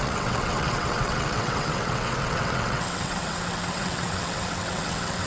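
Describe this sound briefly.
Ford F550 service truck's engine idling steadily; the sound shifts abruptly a few times but keeps the same steady running.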